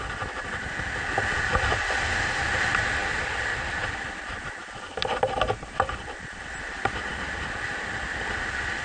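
Steady rush of airflow on an action camera's microphone during a tandem paraglider flight, with a few short knocks a little past halfway, the sharpest of them about five and a half seconds in.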